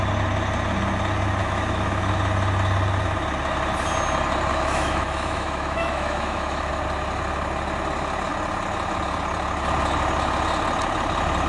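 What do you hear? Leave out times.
A 1997 Pierce Lance fire engine's diesel engine idling steadily, with a few short hisses of air from its air brakes.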